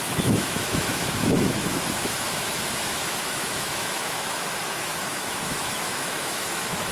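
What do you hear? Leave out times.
Steady rushing of river water.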